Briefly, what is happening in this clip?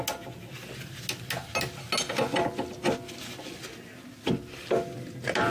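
Hand socket ratchet clicking as a bolt on the front suspension is backed out.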